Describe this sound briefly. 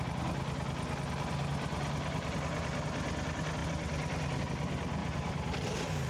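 2012 Yamaha Super Tenere's 1200cc parallel-twin engine idling smoothly.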